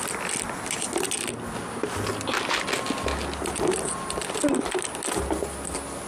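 Irregular rustling, clattering handling noises in three bursts, with crunching steps on wood-chip mulch.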